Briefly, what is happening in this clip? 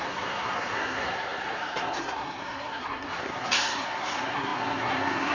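Concrete mixer truck driving slowly toward and past, its diesel engine getting louder as it comes near.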